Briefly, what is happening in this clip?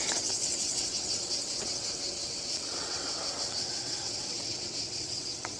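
Insects chirring steadily in a high, rapidly pulsing drone.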